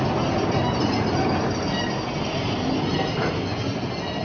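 Mine-train roller coaster cars running steadily on steel track over the chain lift, a continuous mechanical noise of wheels on rail and lift chain.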